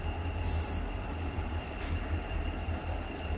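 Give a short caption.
Two Clyde-built EMD C-class diesel-electric locomotives hauling a passenger train, running slowly into the platform with a deep, pulsing engine rumble that gets louder as they draw near. A steady high-pitched squeal from the train rings over the engine noise.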